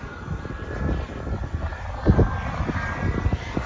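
Turbine engine of a radio-controlled model jet in flight overhead: a steady rushing roar with a faint high whine, growing slightly louder. Wind buffets the microphone.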